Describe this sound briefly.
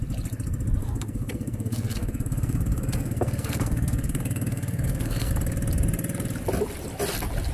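Small outrigger boat engine running steadily, with wind and sea noise.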